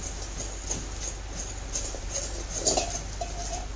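Knocks and scraping of metal fruit-bowl parts being handled and fitted together, with a short metallic ring after a knock about three seconds in and a sharper knock near the end.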